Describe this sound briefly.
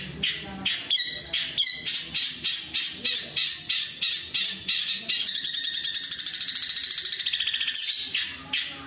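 Caged long-tailed shrike singing long, loud runs of rapid, high chattering chirps, in the sparrow-like 'gereja' style.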